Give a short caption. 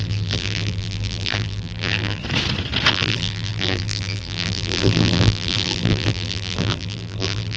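Close rustling of leaves and grass, with sharp clicks and knocks, as a hand parts the plants and works in the soil right by the microphone. A faint, rapid, high chirping comes and goes a few times in the background.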